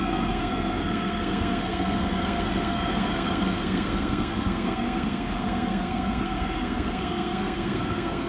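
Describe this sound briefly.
Adicomp WIND 5-500 rotary screw air compressor running steadily, a constant mechanical rush with a steady whine of several high tones over it.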